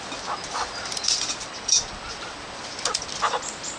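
Sharp scissors snipping through a chicken's wing flight feathers: two crisp snips about half a second apart, then a few fainter clicks and rustles.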